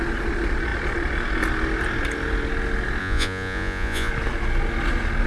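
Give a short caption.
Steady low hum of a car running, heard from inside the cabin.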